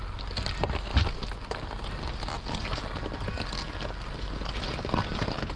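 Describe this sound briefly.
Lifted 2003 Honda CR-V driving over rough gravel: tyres crunching, with many short crackles and knocks over a low road and engine rumble.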